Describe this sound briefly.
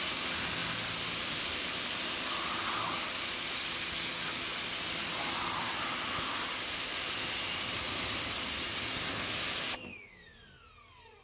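Harbor Freight 1750 psi electric pressure washer spraying a jet of water onto SeaDek foam deck padding, a steady loud hiss.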